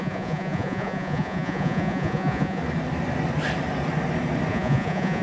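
Propane outdoor burner freshly lit under a large aluminium pot, its flame running with a steady rushing, rumbling noise on a low setting. A light click about two-thirds of the way through.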